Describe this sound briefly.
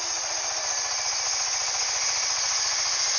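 Large sawmill band saw running and ripping lengthwise through a thick wooden slab. A loud, steady sawing noise with a strong high hiss.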